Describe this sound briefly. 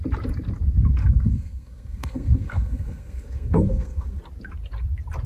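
Water splashing and lapping around a canoe as it is paddled, with an uneven low rumble of wind on the microphone.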